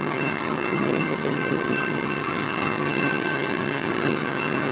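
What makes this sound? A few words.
train horn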